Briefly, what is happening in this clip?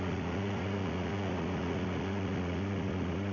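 Propeller aircraft engines droning steadily, heard from inside the cockpit, with a constant low hum and a few steady overtones.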